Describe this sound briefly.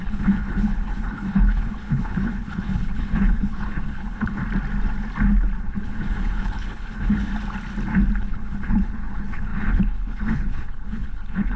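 Water rushing and splashing against the hull of a small wooden Sabot sailing dinghy moving through choppy water, with wind buffeting the microphone in a steady low rumble.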